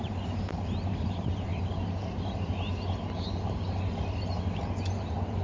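Open-air rural ambience: faint bird chirps over a steady low rumble, with a sharp click about half a second in and a smaller one near the end.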